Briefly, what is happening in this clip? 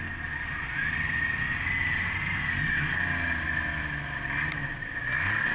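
Snowmobile engine running under the rider while ploughing through deep powder, its revs rising and falling again and again. A steady high whine runs alongside the engine.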